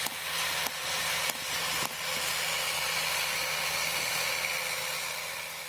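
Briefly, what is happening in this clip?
Case IH Magnum 335 tractor's six-cylinder diesel engine running steadily under load while pulling a John Deere 1770NT corn planter across the field.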